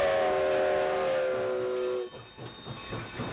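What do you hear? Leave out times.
New Haven #3025, a 2-8-2 Mikado steam locomotive, sounds its chime whistle in several long, loud blasts, each a chord of several tones, over the beat of its exhaust.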